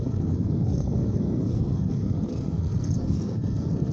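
Wind buffeting a phone's microphone outdoors: a loud, steady, low rumble with no pitch to it.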